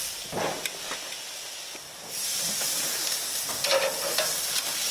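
Ribeye and rump steaks sizzling on the hot grates of a gas grill as they are turned with metal tongs. The sizzle dips for about two seconds shortly after the start, then comes back, with a few light clicks of the tongs.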